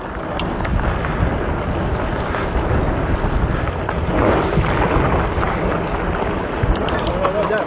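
Mountain bike with 27.5-plus tyres rolling over a dirt trail, heard from a camera on the rider: a steady low rumble of tyres and wind on the microphone, with a few sharp clicks and rattles from the bike and a run of clicks near the end.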